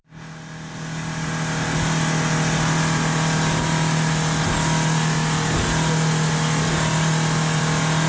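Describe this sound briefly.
Speedboat engine running hard at a steady pitch over a rushing noise.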